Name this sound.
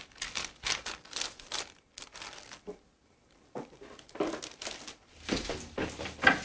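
plastic bag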